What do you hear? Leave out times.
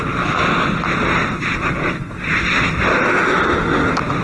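Fire hose stream spraying water into a burning car.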